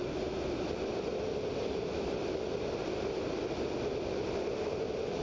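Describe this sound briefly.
Siemens-Halske Sh 14A seven-cylinder radial engine of a VL Viima II biplane running steadily in flight, with wind rushing past the wingtip-mounted microphone.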